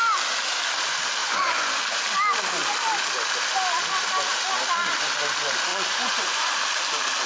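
Park fountain's water jets splashing into the basin: a steady rush of falling water.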